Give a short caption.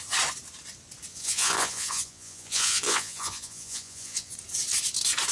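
Paper pages of loose journal signatures being turned and flipped by hand.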